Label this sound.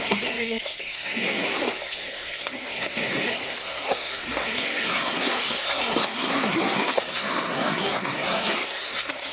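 water splashing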